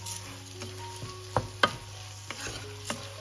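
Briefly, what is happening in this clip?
Rice and browned minced meat sizzling in a nonstick pot while a wooden spoon stirs them, toasting the freshly added rice. Sharp knocks come irregularly as the spoon hits the pan.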